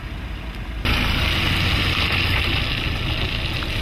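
Nissan X-Trail 1.6 dCi SUV creeping along a grass-and-gravel embankment: a steady rushing noise of tyres over the rough ground with low engine rumble beneath and a few faint clicks, louder from about a second in.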